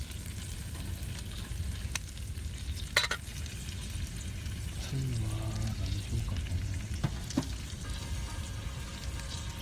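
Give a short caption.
Food sizzling steadily in a frying pan, with a few sharp clinks of a utensil.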